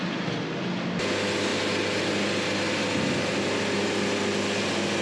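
Wood-Mizer LT70 bandsaw sawmill running: a steady diesel-engine hum with a hiss that grows brighter about half a second in.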